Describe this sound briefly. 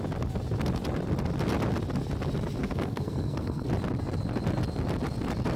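Loud wind rush and buffeting on the microphone from riding in an open-topped ride vehicle at high speed on a banked track, with the vehicle's running noise underneath.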